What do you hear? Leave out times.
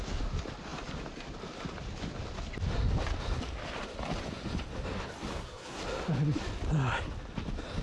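A runner's footsteps on a snowy trail, a steady run of footfalls close to the microphone.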